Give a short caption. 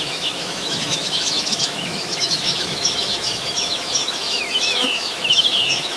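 Small songbirds singing and chirping in quick, overlapping phrases over a steady low hum of bees and bumblebees foraging on flowering phacelia.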